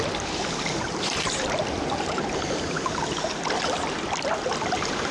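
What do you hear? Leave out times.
Steady rush of a flowing river, with a few brief faint noises over it.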